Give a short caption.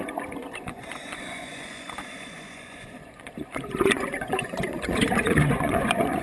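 Scuba regulator breathing heard through a camera's waterproof housing.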